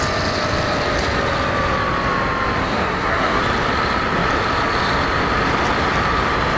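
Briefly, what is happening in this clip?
Motor and propeller of an RC model aircraft whining, with wind rushing past the onboard camera.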